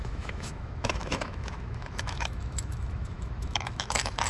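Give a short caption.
Metal inline spinner lures and hooks clinking and rattling against each other and the hard plastic tackle-box compartments as a hand sorts through them: a string of irregular sharp clicks and jingles over a low steady rumble.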